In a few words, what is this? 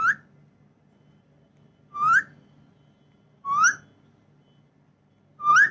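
parrot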